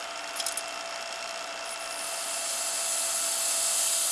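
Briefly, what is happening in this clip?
Red-hot metal inside a block of ice in a Mazilli induction heater's copper coil, sizzling and hissing as the meltwater boils against it, over a steady whine.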